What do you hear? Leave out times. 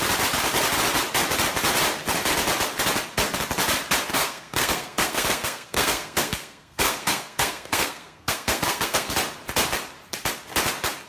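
Strings of traditional explosive firecrackers going off: dense, rapid crackling that comes in surges, broken by several brief lulls.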